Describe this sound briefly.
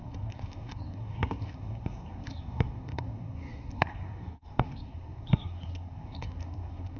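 Footbag freestyle: a footbag tapped and caught on the feet, with shoes scuffing and stepping on asphalt, heard as scattered sharp taps.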